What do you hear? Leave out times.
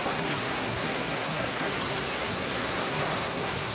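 Heavy rain and hail falling steadily.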